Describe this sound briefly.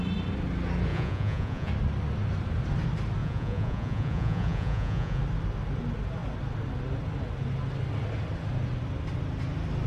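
Steady low rumble of background noise, with a few faint brief higher tones.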